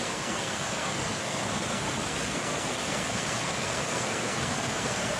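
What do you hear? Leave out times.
Small river running over little cascades, a steady noise of flowing water.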